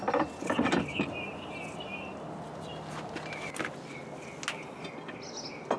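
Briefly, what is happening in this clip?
Sharp clicks and knocks as the clamp of a Jandy CL580 cartridge pool filter is fitted around the tank and lid and pressed together, coming in three clusters. Birds chirp in the background.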